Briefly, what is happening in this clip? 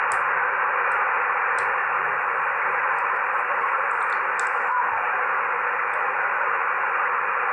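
Shortwave receiver audio from an Icom IC-R71E tuned across the 20 m amateur band.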